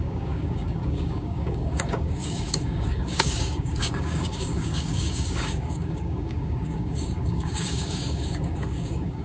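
Steady low furnace rumble, with scattered light scratching and rubbing sounds from about one and a half seconds in until near the end.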